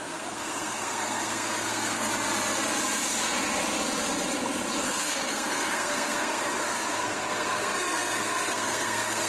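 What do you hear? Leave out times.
Hughes 500 helicopter in flight: a steady engine and rotor whine whose pitch slowly rises and falls as it moves about.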